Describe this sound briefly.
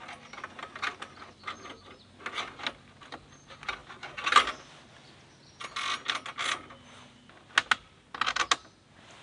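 Clicks, taps and clanks of stainless steel chimney pipe parts and a metal hand tool being handled and fitted.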